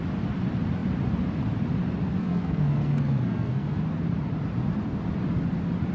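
Jet ski engine droning steadily as it heads out, its note dipping briefly about two and a half seconds in, over the rush of breaking surf and wind.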